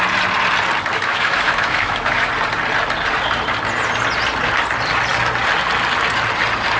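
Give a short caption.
Radio-controlled toy boat's small electric motors running as its styrofoam ball wheels paddle through shallow water, a steady splashing and churning over a low motor hum.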